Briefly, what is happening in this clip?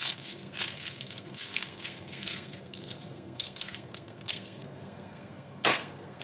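Dry garlic skins crackling and rustling as fingers peel garlic cloves, in irregular bursts of papery crinkles.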